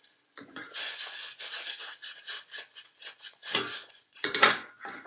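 Stainless steel saucepan shaken and slid on a gas hob's metal grate: a quick scraping rattle of metal on metal, then a few heavier clunks near the end.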